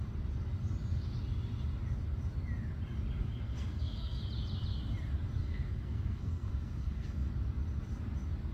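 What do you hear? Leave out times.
Birdsong over a steady low rumble.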